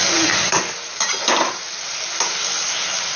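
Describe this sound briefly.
Mashed brinjal sizzling as it fries in mustard oil in a kadai, with a metal spatula scraping and stirring it against the pan in short strokes.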